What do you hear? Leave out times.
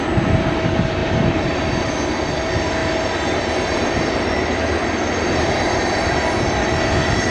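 Canadian Pacific diesel locomotives pulling and pushing a heavy coal train up a grade, a steady engine drone.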